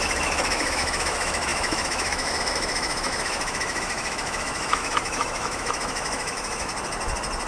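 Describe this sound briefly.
Mamod Double Fairlie live-steam garden-railway locomotive running with a rapid, even exhaust beat, slowly fading as it pulls its coaches away.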